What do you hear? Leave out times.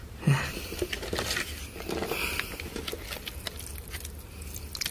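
Thin jet of water spraying and splashing onto a crystal in wet clay, with faint dripping and scattered small clicks.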